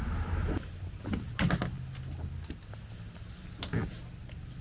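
Sharp clicks and snaps of twigs and branches being handled, in two short clusters about two seconds apart, as a hand reaches into a tree to free a snagged crankbait. A faint steady low hum runs underneath.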